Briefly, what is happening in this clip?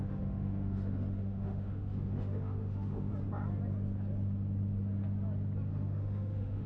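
City street sounds: indistinct background chatter of passers-by over a steady low hum of motor traffic.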